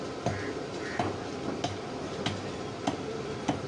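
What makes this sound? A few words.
knife scraping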